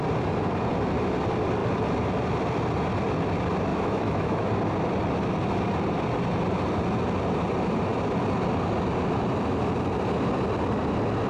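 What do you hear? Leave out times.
Boeing 737-800's CFM56 jet engines running, a steady whine over a rumble.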